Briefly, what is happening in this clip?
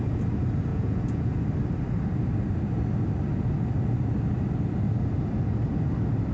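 Steady, deep cabin roar of a Boeing 757-300 airliner descending on approach, heard from a window seat beside the engine: jet engine and airflow noise.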